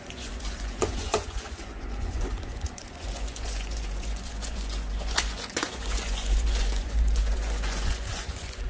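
Plastic wrapping crinkling and cardboard packaging rustling as packed parts are handled in a box, with a few sharp clicks and light knocks.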